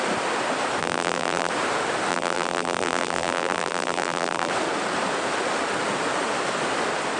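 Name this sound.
river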